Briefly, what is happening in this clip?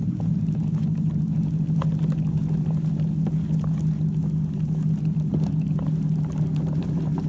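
Steady low engine-like drone, holding nearly the same pitch throughout, like a truck idling.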